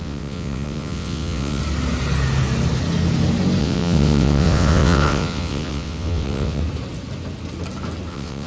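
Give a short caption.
A car drives past on the wet street.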